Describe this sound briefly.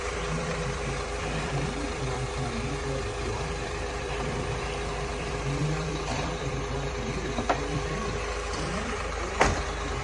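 Isuzu garbage truck's diesel engine idling steadily with a faint steady whine.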